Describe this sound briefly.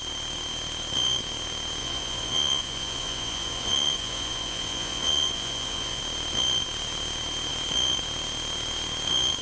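Cessna 162 Skycatcher's engine and propeller noise in the cabin in flight.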